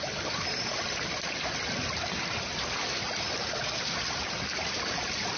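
Small stream running steadily, an even rush of flowing water.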